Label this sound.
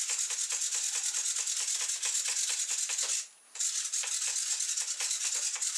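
servo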